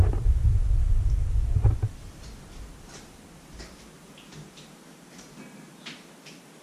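Low rumbling and a few knocks from the camera being handled and settled on the counter, stopping suddenly about two seconds in. After that, a quiet kitchen with faint scattered clicks and ticks.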